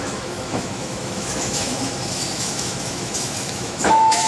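MTR M-Train car rumbling as it draws to a stop at the platform. About three and a half seconds in comes a click, then the two-note door chime, a high note followed by a lower one, repeated as the doors open.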